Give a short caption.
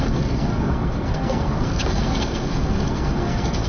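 Paper waffle sleeve crinkling as it is handled.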